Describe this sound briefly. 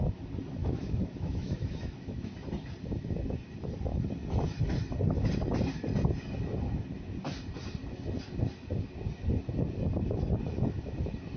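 TLK passenger train carriage running along the track, heard from inside the train: a steady rumble with irregular knocking and clattering of the wheels over the rails.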